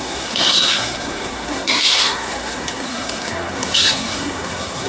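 Stainless steel slotted spatula scraping and tossing fried rice in a hot flat pan, four strokes spaced a second or two apart, over a steady sizzle.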